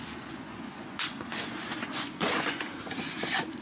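Cardboard boxes and the things in them being handled and rummaged through: a handful of scattered knocks and scrapes, the loudest about two and a half seconds in.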